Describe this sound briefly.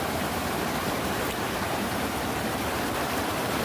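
Muddy floodwater rushing and churning over the rocks of a creek swollen by heavy overnight rain, a steady noise of white water.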